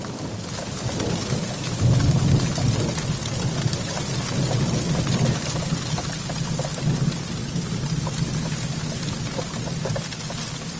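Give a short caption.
Torrential rain with thunder.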